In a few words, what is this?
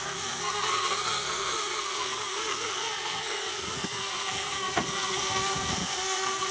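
quadcopter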